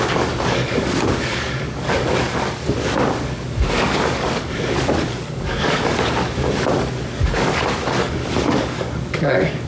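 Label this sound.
martial arts practice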